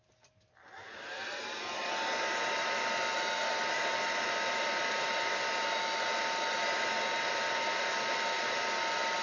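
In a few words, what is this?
dryer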